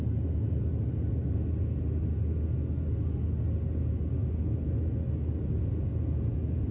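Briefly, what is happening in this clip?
Steady low drone of a jet airliner heard from inside the passenger cabin: engine and airflow noise, even and unbroken.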